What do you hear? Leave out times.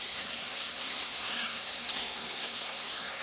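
Paneer, capsicum and tomato masala sizzling steadily in a nonstick kadhai on the stove.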